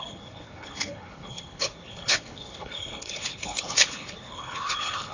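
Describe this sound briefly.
Small kitchen knife scraping and cutting the seed core out of a halved chayote, making scattered light clicks and scrapes.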